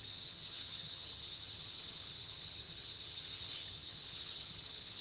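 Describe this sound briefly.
Stovetop pressure cooker hissing steadily as steam escapes around the weight valve while pressure builds, just before its first whistle.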